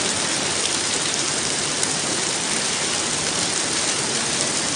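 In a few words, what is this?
rain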